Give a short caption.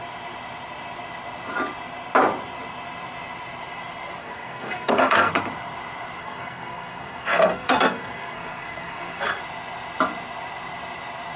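Wooden chopsticks tapping and scraping against a metal frying pan, and the pan knocking as it is handled on the gas range, while eggs are stirred and folded into an omelette.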